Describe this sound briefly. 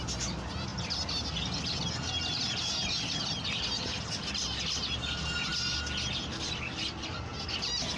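A colony of many zebra finches calling at once: a dense, continuous chatter of short overlapping chirps with no pause.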